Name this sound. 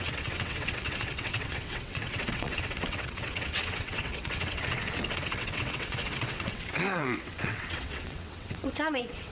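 typewriter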